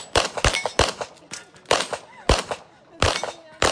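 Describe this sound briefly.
A short shot-timer beep.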